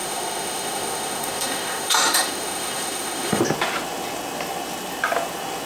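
A few light clinks and knocks of a measuring cup against a mixing bowl and a muffin tin as beaten egg is scooped and poured, the loudest a little over two seconds in.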